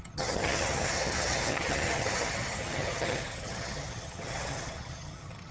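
Horned turban shells (sazae) grilling in the shell over charcoal, their juices boiling and sizzling in a steady loud hiss with a few sharp pops. The hiss starts abruptly just after the start.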